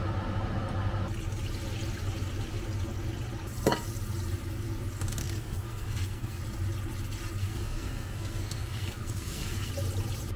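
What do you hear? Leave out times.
Kitchen tap running into a frying pan as blanched bean sprouts are rinsed in cold water.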